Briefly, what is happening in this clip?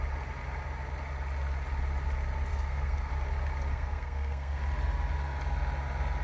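A steady low mechanical hum, like a motor or engine running, with a thin steady whine above it and a few faint ticks now and then.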